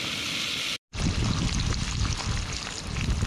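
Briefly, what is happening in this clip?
Eggs frying in a cast-iron skillet on a camp stove.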